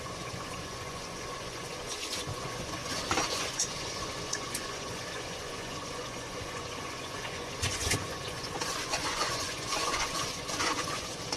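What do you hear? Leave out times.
Spiced liquid cooking in an open pressure cooker on the stove, a steady hum under scattered sharp pops and clicks.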